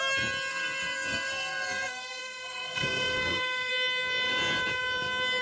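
Several plastic toy trumpet horns blown at once in loud, steady held blasts, layered on each other, with a dip a little before the end; voices shout in the crowd among them.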